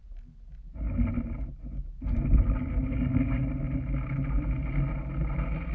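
Boat motor heard underwater, a steady pitched drone over a low rumble that starts about half a second in and drops out briefly before running on steadily.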